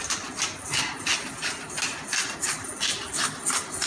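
Hand-twisted salt or pepper grinder grinding seasoning, a quick even run of crisp crunching clicks, about four a second.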